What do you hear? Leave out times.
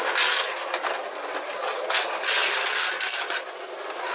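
Technofix tinplate clockwork roller-coaster toy running, its cars rattling along the tin track with a loud, continuous rasp and scattered clicks.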